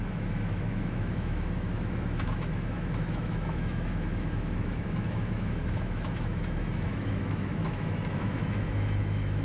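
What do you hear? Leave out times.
Valtra 154e tractor's diesel engine running steadily under way, heard from inside the cab as a low drone whose note shifts slightly now and then, with a few light knocks or rattles.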